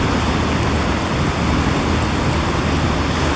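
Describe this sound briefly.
Steady rushing noise of wind and open-sea water with a low rumble, with no distinct calls or splashes standing out.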